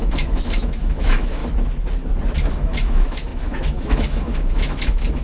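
Heidelberg Bergbahn funicular's cable haulage machinery running: a steady low rumble with irregular mechanical clattering and clicks.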